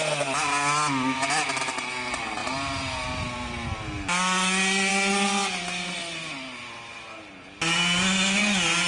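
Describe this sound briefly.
1983 Honda CR50's 50cc single-cylinder two-stroke engine revving as the bike is ridden, its pitch repeatedly climbing and dropping back, with several sudden jumps in level. The engine is running after ten years without being started.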